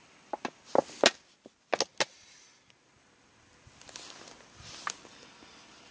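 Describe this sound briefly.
Thin-walled plastic bottle of motor oil being handled and tipped over, its ribbed walls crackling and clicking in scattered sharp knocks with short pauses between them.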